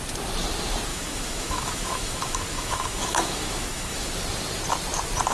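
Light clicks and ticks of small metal hardware being handled as spacers are fitted onto cap screws, with a sharp click right at the start and another about three seconds in.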